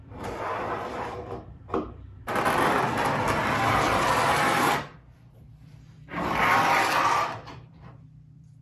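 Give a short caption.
A blade scoring a sheet of Formica laminate along a straightedge.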